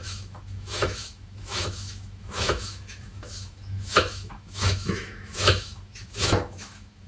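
Kitchen knife chopping an onion on a plastic cutting board: faint, uneven knife strikes about one a second, stopping about six and a half seconds in.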